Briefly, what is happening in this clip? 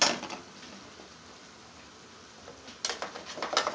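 A metal ladle scraping and clanking against an aluminium pan as a curry sauce is stirred, in bursts of quick clicks and scrapes. A steady low hiss runs between the bursts.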